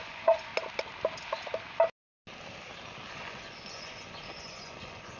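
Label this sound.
spoon on bowl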